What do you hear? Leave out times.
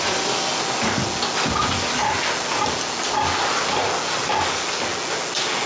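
Indistinct murmur of people talking quietly and moving about in a room, with scattered small knocks and rustles over a steady hiss.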